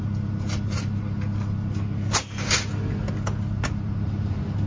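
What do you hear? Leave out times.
Metal and glass clicks and clacks from a vintage Coca-Cola glass-bottle vending machine as a bottle is pulled from its rack and the glass door swung shut.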